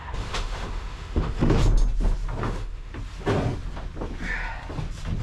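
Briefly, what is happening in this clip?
A heavy van passenger seat being shifted and set onto a wooden pallet: several knocks and thumps with scraping between them.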